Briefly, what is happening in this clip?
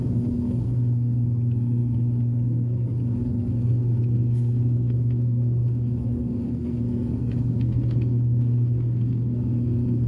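BAe ATP turboprop engines and propellers at takeoff power, heard inside the cabin: a loud, deep, steady propeller drone over a low rumble through the takeoff roll and lift-off. The drone wavers slightly now and then.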